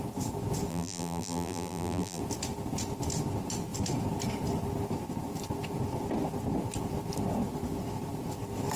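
Irregular small clicks and ticks over a steady low room hum, with a brief rustle near the end as the phone is moved.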